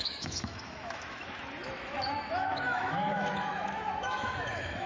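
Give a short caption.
Basketball game in a gym: the ball bouncing on the hardwood court with several sharp knocks, amid voices calling out, all echoing in the large hall.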